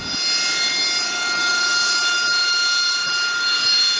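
Military jet engine running, giving a steady high-pitched turbine whine over a rushing noise.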